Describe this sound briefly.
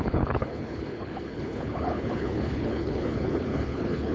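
Small motorbike engine running steadily under way, with wind rushing over the microphone.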